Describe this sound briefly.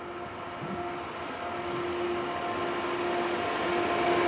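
Electric multiple unit train approaching along the platform. A steady electric whine from its traction drive grows louder throughout, together with rising wheel and rail noise.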